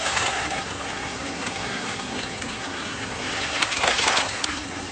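Sea water washing and splashing against the rocks of a seawall, steady, with a swell about four seconds in.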